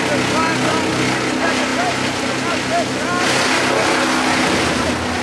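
Wood chipper running, its engine a steady drone, while a cut Christmas tree is fed in and shredded. The chipping grows louder and harsher about three seconds in, then eases just before the end.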